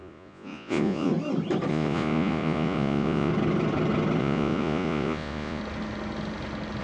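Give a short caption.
The boat's engine being started: a brief crank.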